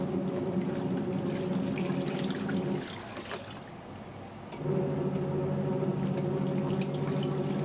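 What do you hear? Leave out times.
Kuppet twin-tub portable washer's wash tub agitating a load of bedding.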